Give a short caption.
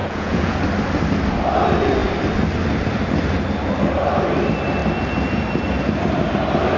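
Stadium crowd noise from a large football crowd: a steady mass of chanting and shouting.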